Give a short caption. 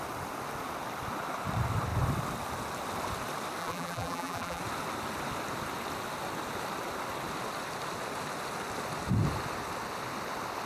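Steady rush of running water.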